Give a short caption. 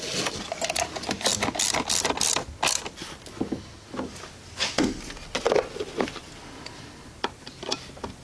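Ratchet and extension turning the 10 mm nut on a fuse-box power terminal: runs of rapid clicking in two spells, with scattered clicks and rattles of tools and plastic parts.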